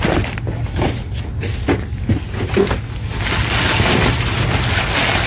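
Plastic packaging bags rustling and crinkling as hands dig through a box of items, with a few short taps and knocks of cardboard in the first half.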